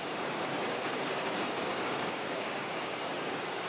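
Steady rushing din of a busy exhibition hall, with no clear voices or tones in it; it drops slightly in level a little over two seconds in.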